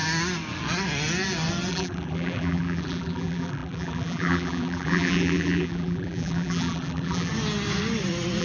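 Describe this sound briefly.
Several motocross dirt bikes, with a quad among them, running on a dirt track. Their engines rev up and down over one another, the pitch climbing and dropping again and again as riders work the throttle and shift through the jumps and turns.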